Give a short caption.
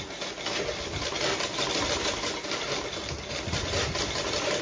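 Black domestic sewing machine running steadily and stitching in a fast, even rhythm as fabric is fed under the needle.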